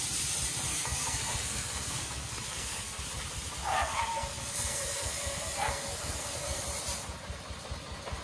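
Single-cylinder diesel engine of a three-wheeled công nông farm truck chugging at low speed while it manoeuvres, its pulses coming evenly, over a steady hiss. A brief higher tone sounds about three and a half seconds in.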